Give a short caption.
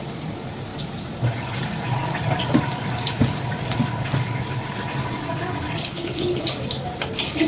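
Batter-coated bok phool (agati flower) fritters sizzling and crackling as they deep-fry in hot oil in a kadai.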